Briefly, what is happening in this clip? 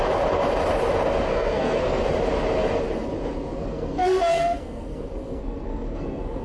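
Regio 2n (Z 57000) electric multiple unit running at line speed, heard from the driver's cab: a loud, steady rumble of wheels and running gear.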